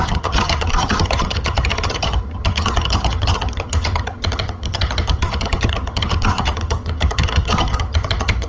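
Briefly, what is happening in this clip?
Fast typing on a vintage Unitek K-150L keyboard with unmodified vintage Cherry MX Black linear switches.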